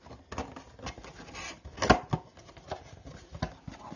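Cardboard hobby box being handled: rubbing and scraping of cardboard with a series of small knocks, the loudest about two seconds in.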